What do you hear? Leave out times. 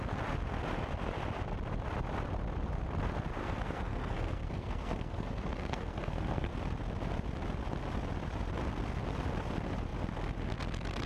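Harley-Davidson touring motorcycle cruising at steady speed: engine and road noise mixed with wind rushing over the microphone.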